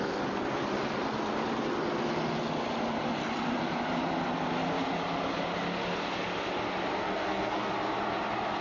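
A pack of street stock race cars racing together on the oval, many engines running at once in a steady, unbroken mix.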